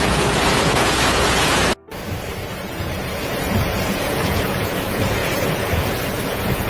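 Heavy rain and wind on the microphone, loud and even, cut off abruptly about two seconds in. Then fast-flowing floodwater rushing and churning down a street, a steady rushing noise with a low rumble.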